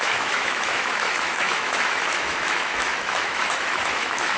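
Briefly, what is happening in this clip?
Concert audience applauding steadily: many hands clapping at once.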